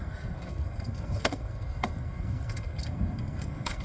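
A wooden drawer lid and kitchen gear being handled, giving a few sharp clicks and knocks, one about one and a half seconds in and another just before the end. These sit over a steady low rumble.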